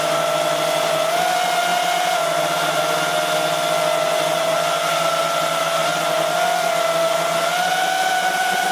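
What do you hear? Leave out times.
DC5 FPV freestyle drone's motors and propellers whining at a fairly steady pitch during low, fast cruising, with small wobbles as the throttle shifts.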